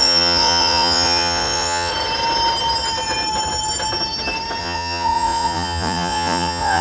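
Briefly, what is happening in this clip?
Loaded freight gondola wagons rolling slowly past, their wheels squealing in several high ringing tones that waver and glide over the rumble of the cars.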